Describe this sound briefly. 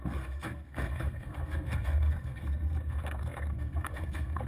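Wind buffeting the microphone in a constant low rumble, over water rushing and splashing along the hull of a Laser sailing dinghy driving through choppy waves.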